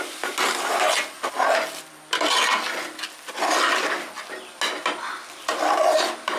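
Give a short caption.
Metal spoon stirring ground coconut into thick jaggery syrup in a steel pot.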